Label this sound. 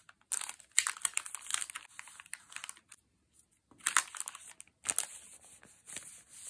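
plastic packaging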